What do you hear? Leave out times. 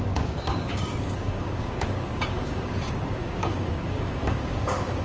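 Meat cleaver chopping marinated goose on a thick round end-grain wooden chopping block.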